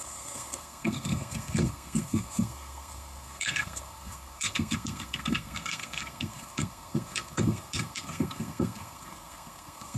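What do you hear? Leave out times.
Small clicks and knocks of wooden parts being handled and fitted into an MDF jig.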